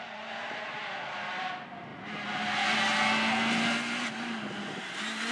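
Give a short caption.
Rally car engines at full throttle. A Peugeot 206 rally car revs hard, its revs rising and dropping sharply through gear changes and lifts.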